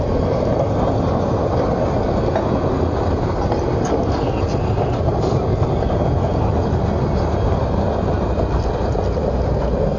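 Freight train cars (tank cars, boxcars and covered hoppers) rolling past close by: a loud, steady rumble of steel wheels on the rails, with a few faint clicks.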